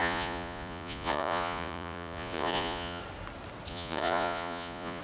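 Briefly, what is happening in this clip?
Tennis rally on a hard court.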